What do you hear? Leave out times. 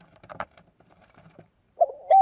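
Spotted dove cooing close by.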